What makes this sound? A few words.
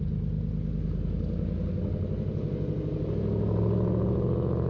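truck engine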